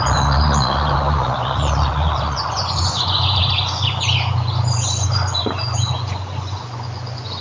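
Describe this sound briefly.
Several songbirds singing and chirping in woodland over a steady low hum.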